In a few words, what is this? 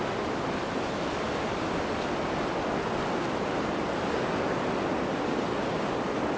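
wind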